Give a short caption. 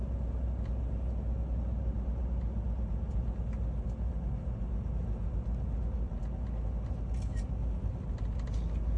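Steady low rumble of a semi truck heard from inside its cab while cruising at highway speed: engine drone with road and wind noise.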